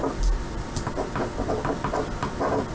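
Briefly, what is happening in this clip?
Pen writing: a run of faint, short scratching strokes.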